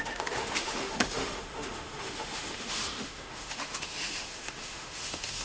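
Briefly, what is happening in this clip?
Clicks and rustling as a toddler's car-seat harness is unbuckled and its straps pulled loose.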